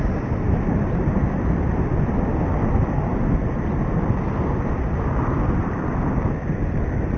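Steady, loud rumble of road traffic and wind heard from a bicycle riding along a city road.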